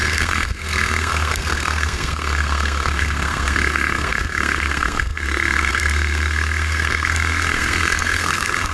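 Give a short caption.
Go-kart's single-cylinder engine running hard under racing load, heard from onboard with wind on the microphone. A few times it drops out for an instant, which the driver puts down to the spark plug cover having come off, making the engine stutter on bumps.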